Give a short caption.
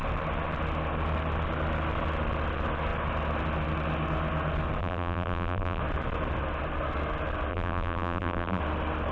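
John Deere 7710's 8.1-litre six-cylinder diesel engine running steadily with a deep, even note.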